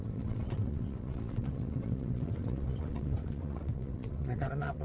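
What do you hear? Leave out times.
A Daihatsu Terios's 1.5-litre four-cylinder engine and road noise heard from inside the cabin as it climbs a steep lane in first gear.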